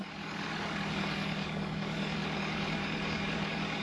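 Ford F-250 Super Duty's Power Stroke V8 turbodiesel idling with a steady hum.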